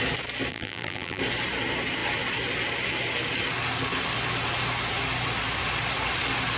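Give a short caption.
Pennies rolling round and round the curved funnel of a vortex coin bank. It is a continuous rolling whir, dense with small rapid clicks as the coins spiral and knock toward the centre hole.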